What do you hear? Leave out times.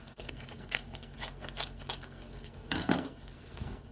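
Small clicks and rustles of a plastic soup-base packet handled over a stainless steel pot.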